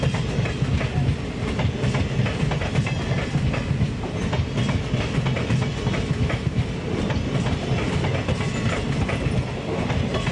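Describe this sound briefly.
Passenger coaches of an express train rolling past at speed, their wheels clattering over rail joints in a rapid, steady rhythm over a low rumble.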